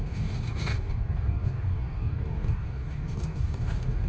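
Soft scraping and light clicks of soil and a small metal trowel being handled in a plastic plant pot, over a steady low rumble. A short high tone sounds near the end.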